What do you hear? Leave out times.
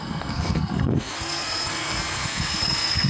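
Handheld power drill backing screws out of a plywood wall form.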